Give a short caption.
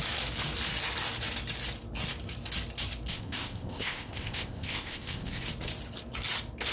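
Hands squishing and kneading raw ground-beef meatloaf mixture in a baking pan lined with aluminium foil, the foil crinkling under it, irregular and on and off.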